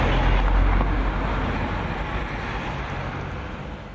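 A pickup truck driving slowly past close by: low engine rumble with tyre and street traffic noise, loudest about a second in, then gradually fading.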